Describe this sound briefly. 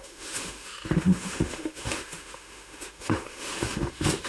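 Packing peanuts rustling in a cardboard box as a hand digs through them and handles plastic eyepiece cases.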